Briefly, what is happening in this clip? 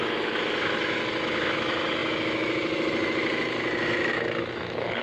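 Homemade mini table saw, an old washing machine motor spinning a small circular blade, cutting a strip from a plywood board: a loud steady whine with a rasping edge.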